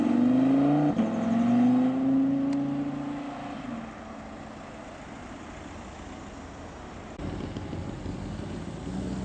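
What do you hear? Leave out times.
Audi performance cars accelerating away one after another.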